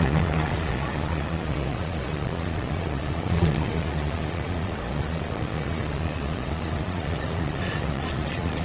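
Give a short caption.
Caterpillar tracked excavator running as it works a stony riverbank, mixed with the steady rush of a fast river.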